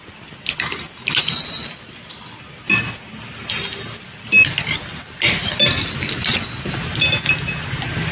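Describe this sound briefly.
Metal spoon and fork clinking and scraping against a plate while fried noodles are scooped up, in scattered short, ringing taps, with soft chewing between.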